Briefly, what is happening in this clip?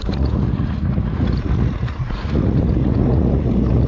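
Wind rushing over the microphone during a mountain bike ride, with clicks and rattles from the bike over the trail.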